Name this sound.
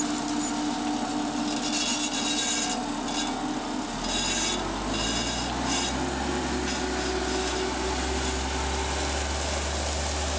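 armoured vehicle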